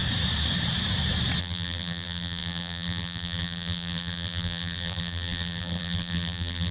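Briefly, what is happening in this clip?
Steady outdoor forest ambience: a constant high insect drone with a low rumble of wind on the microphone.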